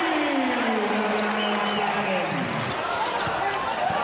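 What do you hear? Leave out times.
Live basketball game sound in an arena: steady crowd noise with indistinct voices, short squeaks and a basketball bouncing on the hardwood court a few times.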